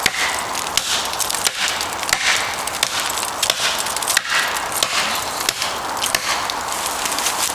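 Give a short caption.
A large machete-style blade chopping into a standing sapling trunk.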